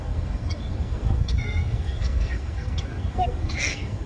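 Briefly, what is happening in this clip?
Waterfowl calling.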